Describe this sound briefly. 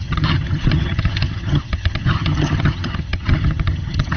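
Footsteps crunching through dry grass and brush, with clothing rustling, heard close up from a body-worn camera.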